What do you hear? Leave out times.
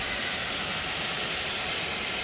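GWR Manor class 4-6-0 steam locomotive 7822 Foxcote Manor standing with its safety valve lifting, steam blowing off in a steady hiss: the boiler is at full pressure.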